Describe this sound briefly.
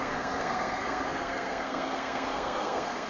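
Hand-held hot-air welding gun blowing steadily, a continuous rush of air with a faint hum underneath, as it heats and welds a single-ply gutter liner membrane seam that is pressed down with a roller.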